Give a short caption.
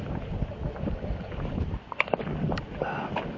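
Wind buffeting the camera microphone as a steady low rumble.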